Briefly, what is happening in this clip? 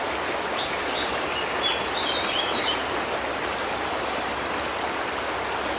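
Steady rushing of a cascading waterfall.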